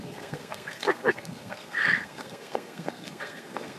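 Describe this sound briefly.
Running footsteps on an asphalt road, with short voice sounds.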